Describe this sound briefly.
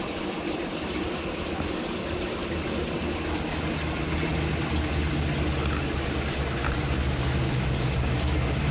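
Steady background hiss.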